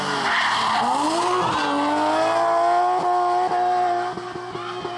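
Rally car engine coming off the throttle into a corner, then accelerating hard with a short tyre squeal, its note climbing and holding. Near the end it lifts off with a run of sharp exhaust pops as it drives away.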